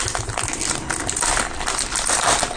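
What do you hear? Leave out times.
Foil wrapper of a trading-card pack being torn open and crinkled by hand.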